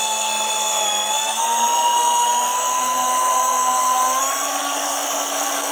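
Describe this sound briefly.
Cordless drill driving a screw through an aluminium micromesh gutter guard into the gutter.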